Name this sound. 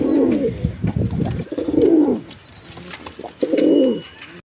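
pigeon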